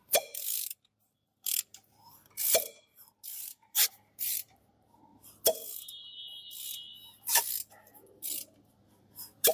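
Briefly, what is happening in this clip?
Freshly rebuilt Maruti Ciaz diesel engine being turned over by hand for a rough compression check: irregular mechanical clicks and short hissing bursts.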